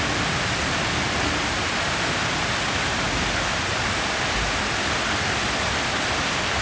Hiddenseer Str., Berlin, Germany - Summer Thunder Storm, 55min - with baby, drums, magpie
Warm, unsettled weather. This is almost one continuous recording but a prologue and epilogue have been added to give a rounder picture of the storm's effect on Hinterhof life. The prologue - 0'00"/1'57" with baby and thunder - occurred about 10min before the rain started and the epilogue - 53'02"/55'23" with magpie and water drips - took place about 50min after it had finished. In between it's one take. The loudest thunder clap at 42'04" - much closer than all the rest - is heavily overloads the original recording. For this upload I've reduced its level. The distortion is still there but less obvious and doing this means that the rest of the recording can be brought up to a more consistent level.